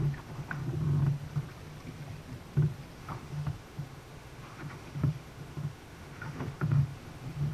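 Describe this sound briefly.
Water lapping and scattered knocks against a fishing kayak's hull.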